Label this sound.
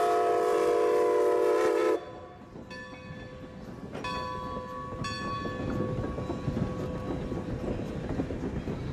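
steam train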